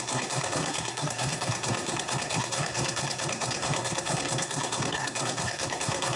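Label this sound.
steam engine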